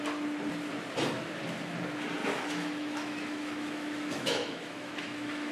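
A steady noisy rush with a constant hum that drops out briefly twice, and a sharp knock or clatter every second or two, five in all, the last two close together near the end.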